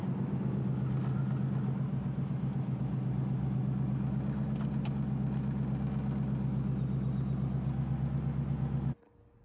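Turbocharged Ford Coyote V8 in a 2,000 hp Mustang idling at about 970 rpm, heard from inside the cabin: a steady, loud, pulsing low rumble. It cuts off abruptly near the end.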